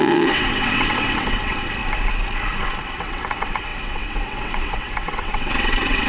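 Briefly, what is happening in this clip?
Husaberg FE450 dirt bike's single-cylinder four-stroke engine under way on a trail. The engine note rises and falls as the throttle opens and closes.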